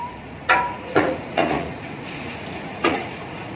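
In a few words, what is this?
wheel balancer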